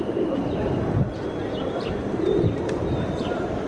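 Feral pigeons cooing over steady street background noise.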